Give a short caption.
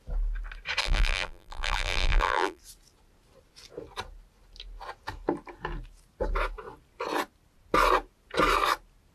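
Kitchen knife scraping and slicing against a wooden cutting board as spoon worms are cut open and cleaned.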